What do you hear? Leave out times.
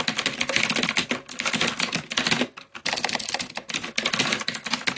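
Fast touch-typing at about 80 words a minute on an Xtreme Gaming mechanical keyboard with clicky Outemu Blue switches.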